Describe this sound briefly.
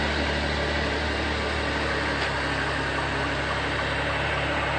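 Ferrari FF's V12 engine idling steadily.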